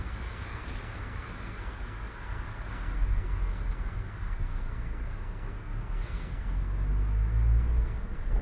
Binaural recording of train platform with rare wind swooshes through the platform shed.
Recording made with Soundman OKM on Olympus LS-P4.
województwo dolnośląskie, Polska